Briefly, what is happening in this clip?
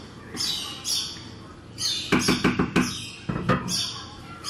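A pot and its lid knocking against a ceramic hob.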